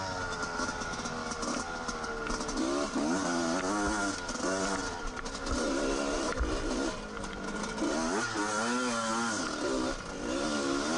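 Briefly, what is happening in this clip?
Two-stroke dirt bike engine (Suzuki RM125) being ridden over a trail, its revs rising and falling over and over as the throttle is worked, with scattered short knocks and rattles.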